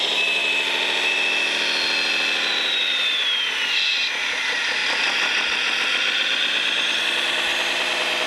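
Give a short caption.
Electric motors and hydraulic pump of a 1/14-scale RC wheel loader whining, the pitch rising and falling again and again as the loader digs into gravel and lifts its loaded bucket.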